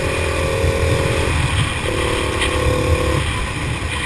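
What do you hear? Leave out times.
Go-kart engine heard from on board, running hard at high revs. Its pitch sags as the kart slows for corners and climbs again as it accelerates out.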